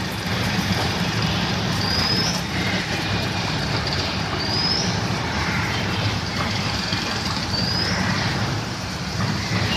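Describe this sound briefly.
Pot of water with green peas boiling hard on a gas burner: a steady rumble and hiss.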